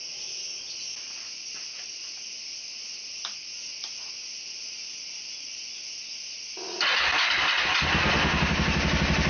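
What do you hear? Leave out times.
A few light clicks from the motorcycle's ignition key.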